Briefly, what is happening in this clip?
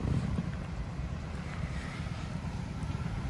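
Road traffic on a town street: vehicle engines running and passing close by.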